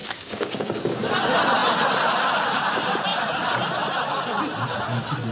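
Audience laughter, swelling about a second in and thinning out near the end.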